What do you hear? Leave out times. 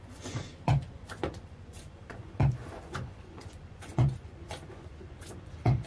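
Sharp knocks from hand work at a plastic basin on a stone floor.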